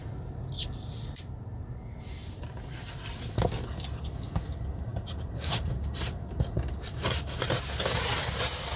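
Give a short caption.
Packing tape on a cardboard shipping box being cut and torn open: scattered scrapes and clicks.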